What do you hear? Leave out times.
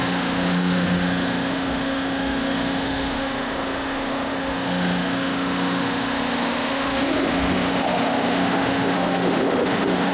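TEANDE 1800 W electric pressure washer running.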